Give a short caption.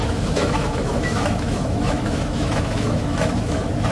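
Steady low roar of a commercial kitchen gas range, with scattered pops and sizzles from a yogurt-and-oil mixture bubbling in a large kadai as it cooks down.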